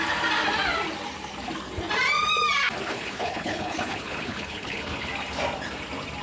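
Water poured into a glass aquarium, a steady rush of splashing water churning up bubbles in the tank. A short, arching high call cuts in about two seconds in.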